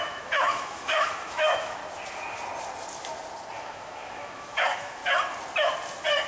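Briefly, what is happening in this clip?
Rabbit beagles barking on a rabbit's trail: three runs of quick, repeated barks with short lulls between them.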